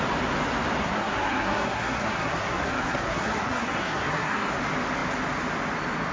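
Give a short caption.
Rubber-tyred Montreal metro Azur train pulling into the station: loud, steady running noise, with the motor whine falling in pitch as the train slows.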